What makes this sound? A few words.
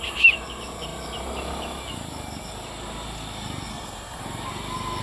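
scooter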